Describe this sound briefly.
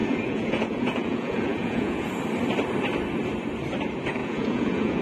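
An express train's sleeper coaches running through a station at speed without stopping, a steady rolling rumble with wheels clicking over the rail joints.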